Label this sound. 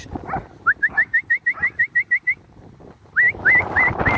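dog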